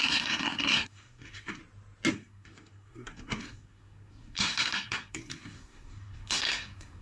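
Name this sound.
angle grinder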